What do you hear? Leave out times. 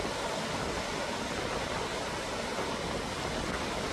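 Heavy surf from a typhoon-driven swell breaking and washing over rocks.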